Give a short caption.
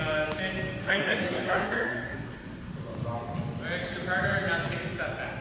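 Several voices talking at once in a gym, with volleyballs being hit and bouncing on the wooden floor as occasional knocks.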